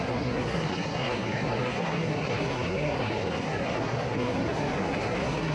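A ferry's engine running steadily, a low, even noise with no breaks.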